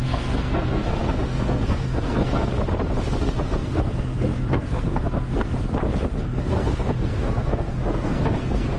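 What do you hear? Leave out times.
Engine of a small open boat running steadily at speed, a constant low drone, with wind buffeting the microphone and water rushing and splashing along the hull.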